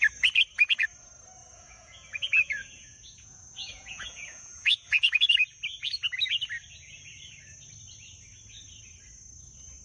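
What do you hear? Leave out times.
Red-whiskered bulbul singing.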